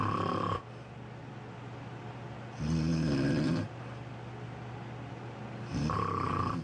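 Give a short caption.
A person snoring heavily.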